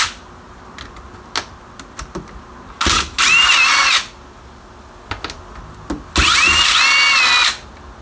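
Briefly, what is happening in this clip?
Cordless impact driver in reverse backing out the screws of a Bafang Ultra mid-drive motor's controller cover.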